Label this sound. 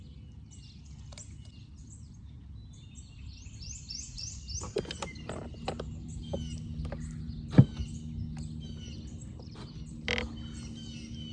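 bird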